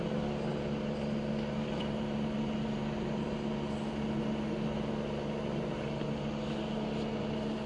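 Syringe plugging machine's motor running with a steady electric hum. Faint clinks of glass syringes being handled come about two and four seconds in.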